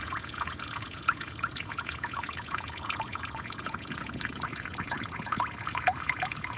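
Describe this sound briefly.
Water pouring and trickling down into a drain below a metal grate: a steady splashing run of water with many small drips.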